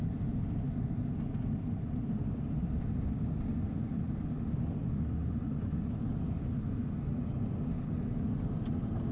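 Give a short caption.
Four-wheel-drive vehicle driving along a dirt track, heard from inside the cab: the engine and tyres make a steady low rumble.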